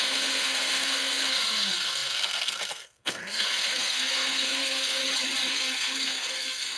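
Countertop blender running at full speed, crushing ice into an iced tea drink. The motor cuts out for a moment a little over two and a half seconds in, then starts again.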